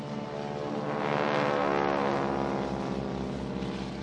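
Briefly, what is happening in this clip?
Radial engines of two Boeing Stearman biplanes flying past in formation.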